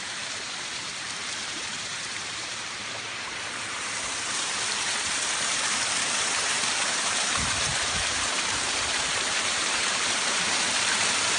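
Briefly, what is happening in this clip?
A small shallow creek running over stones and pebbles.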